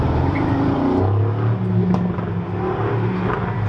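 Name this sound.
car engine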